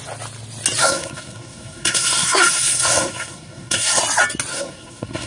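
Metal spatula stirring and scraping through ridge gourd curry in a metal karai, in irregular strokes, while the gravy sizzles underneath.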